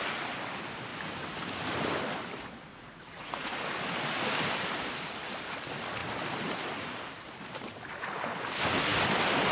Sobieszewo, Fale - Sea waves on beach
Gdańsk, Poland, 31 August 2012, ~18:00